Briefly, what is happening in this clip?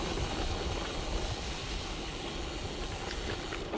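Ride noise from a gravel bike on a forest trail: wind rumbling on the camera microphone over the hiss of tyres rolling on the track.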